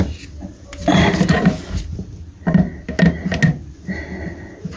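Wrench working the toilet's water supply line fitting: a rustle, then a few sharp metal clicks, and a louder knock near the end as the connection is tightened against leaks.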